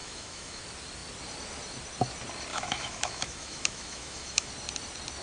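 Insects chirping steadily in the background, a high, evenly pulsing trill. From about two seconds in come a series of sharp clicks and knocks, the first the loudest.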